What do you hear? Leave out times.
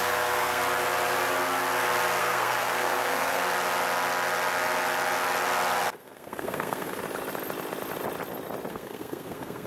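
Paramotor engine and propeller throttled up for takeoff.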